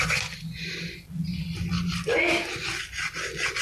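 Knife cutting through a pan-cooked bread pizza, scraping and crunching against the steel pan in short, uneven strokes.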